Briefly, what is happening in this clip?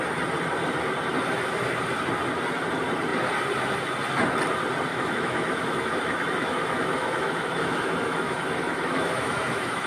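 Sheepskin fleshing machine running: its spinning bladed cylinder and water spray make a loud, steady mechanical noise, with a few brief knocks scattered through it.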